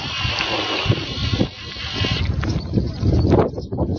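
A faint, wavering high-pitched animal call lasting about two seconds, then irregular scuffs and rustles of footsteps through dry brush.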